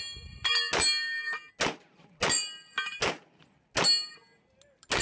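Glock 34 9mm pistol fired about eight times in a steady string, a shot every half second to second. Most shots are followed by the high ringing clang of a steel plate target being hit.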